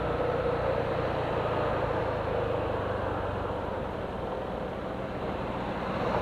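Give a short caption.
Suzuki Gixxer 150's single-cylinder engine running under wind and road noise as the motorcycle slows down, its note falling gradually.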